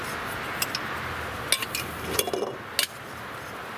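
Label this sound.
clicks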